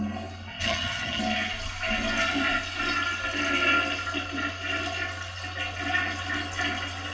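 A toilet flushing: a steady rush of water that grows fuller about half a second in and runs on for several seconds.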